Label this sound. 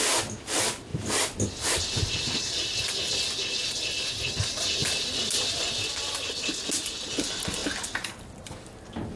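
winnowing tray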